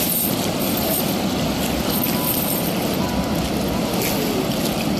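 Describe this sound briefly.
Steady low rushing noise throughout, with light scattered clinks of the cast net's chain weights as fish are picked out of the mesh.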